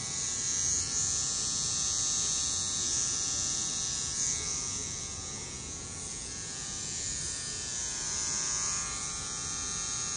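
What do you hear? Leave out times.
Electric hair clipper buzzing steadily as it cuts hair.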